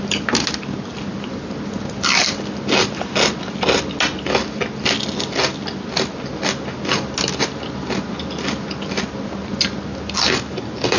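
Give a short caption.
Close-up eating sounds: many short, crisp crunches of chewing raw vegetables from a pounded carrot salad.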